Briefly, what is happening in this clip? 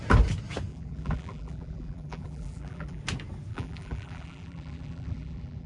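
A few sharp knocks and clicks over a steady low rumble.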